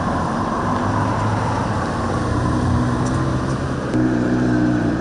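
A car engine running close by on a street, with a steady low hum that steps up a little about three and a half seconds in, as a car drives past.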